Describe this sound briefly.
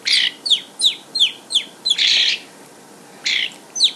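Juvenile European starling calling.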